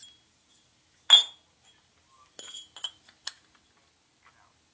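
Metal clinks from an outside micrometer being worked against a cast piston while it is measured. One sharp, ringing clink comes about a second in, followed by a short cluster of lighter clicks and clinks about halfway through.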